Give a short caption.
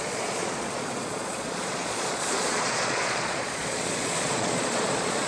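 Small waves breaking and washing up on a sandy beach.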